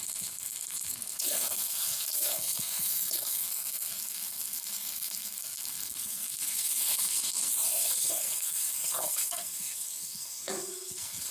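Chicken and potato curry sizzling in a kadai while a metal spatula scrapes and clicks against the pan. About seven seconds in, the hiss swells as liquid is poured into the hot pan.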